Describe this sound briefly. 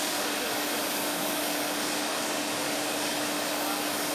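CNC wood machining centre (nesting router with boring head) running, a constant steady hum over an even rushing noise.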